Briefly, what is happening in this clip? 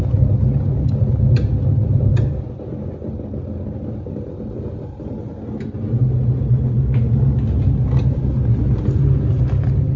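Hisense 11 kg twin-tub washing machine's wash-tub motor running while the tub drains, churning the water and clothes with a low hum.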